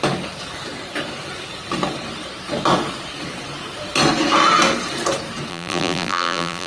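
Beetroot pakodas sizzling as they deep-fry in hot oil in a metal kadai, with a perforated metal skimmer scraping and knocking against the pan as the fritters are turned. The strikes come several times, loudest about four and six seconds in.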